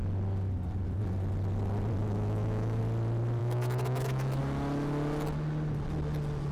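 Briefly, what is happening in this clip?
Race car engine running hard and loud.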